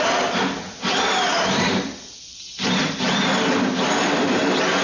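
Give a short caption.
Electric drill boring holes into the wooden top of a chest of drawers, its motor whine rising and falling in speed.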